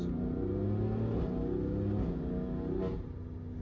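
BMW S55 twin-turbo inline-six heard from inside the cabin, accelerating under throttle: the engine note climbs, changes about one and a half seconds in, climbs again, then eases off about three seconds in.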